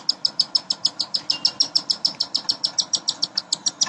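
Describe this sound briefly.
Cockatiel chicks begging while a parent feeds them.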